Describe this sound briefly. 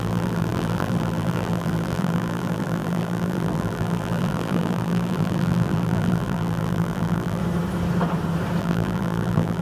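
A demolition excavator's diesel engine runs steadily.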